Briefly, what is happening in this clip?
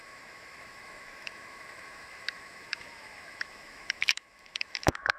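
Underwater sound picked up by a camera in its waterproof housing.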